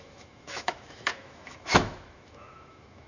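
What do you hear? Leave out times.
Door knob and lock being worked by hand: irregular sharp clicks and knocks, a few of them louder, as the door is handled.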